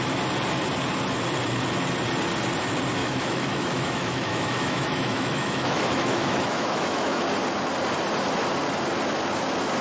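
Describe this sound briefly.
Food-processing machinery running.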